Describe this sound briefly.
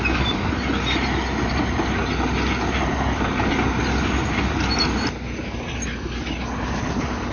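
Crawler bulldozer running under load, its diesel engine drone mixed with the steady clatter and rattle of its steel tracks.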